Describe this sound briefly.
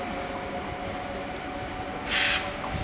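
SNCF Z 24500 (TER 2N NG) electric multiple unit accelerating away, its asynchronous traction motors giving a steady whine that slowly rises in pitch over the train's rumble, growing fainter as it draws off.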